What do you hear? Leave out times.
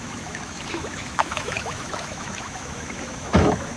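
Kayak paddling on a river: paddle blades dipping and water rushing and lapping around the hull.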